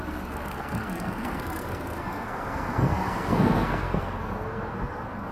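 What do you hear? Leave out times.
Wind and road noise of a moving e-scooter ride in city traffic.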